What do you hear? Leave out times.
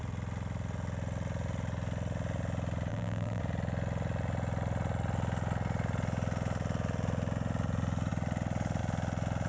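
5.5 HP single-cylinder diesel power weeder engine running steadily under load while its rotary tines till the soil.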